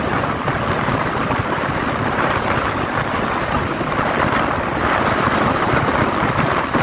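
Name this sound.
wind noise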